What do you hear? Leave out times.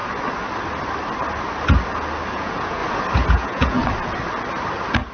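Computer keyboard keys clicking a few at a time.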